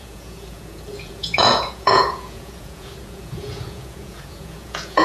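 A glass water carafe clinking against a glazed ceramic mixing bowl: two sharp, ringing clinks about half a second apart, then a lighter one near the end.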